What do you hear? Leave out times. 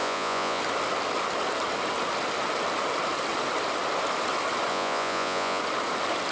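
Shallow river running fast over and around rounded boulders close by: a steady, even rush of water.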